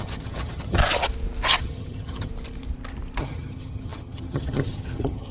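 Scattered light knocks, clicks and rustles of hands fitting a drain hose onto an aircraft engine's quick-drain oil valve, over a faint steady hum.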